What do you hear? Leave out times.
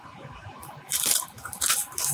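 Foil stick packet of Nescafé Gold Blend instant café latte crinkling and being torn open by hand.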